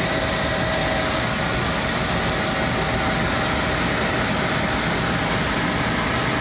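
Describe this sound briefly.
Helicopter in flight heard from inside the cabin.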